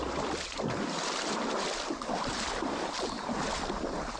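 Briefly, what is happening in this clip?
Feet wading through a shallow stream, the water sloshing and splashing with each step.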